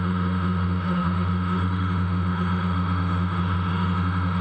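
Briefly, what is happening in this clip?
DJI Phantom quadcopter's electric motors and propellers buzzing steadily while it hovers, heard from the GoPro camera on board, a hum of several tones that wavers slightly in pitch.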